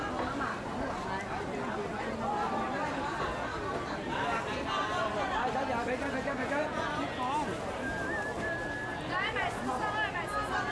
Ln., Minxiang St., Zhonghe Dist., New Taipei City - Walking in the traditional market
Walking in the traditional market, Traffic Sound
Zoom H4n